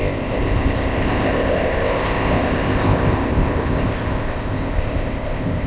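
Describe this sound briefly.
Royal Enfield Classic 350's single-cylinder engine running steadily while riding through city traffic, under a constant rush of wind and road noise, with other vehicles' engines around.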